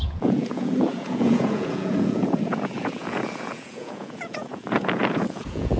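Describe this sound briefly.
Wind buffeting the microphone.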